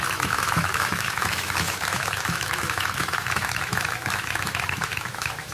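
Audience applauding, the sound of many hands clapping together, dying away near the end.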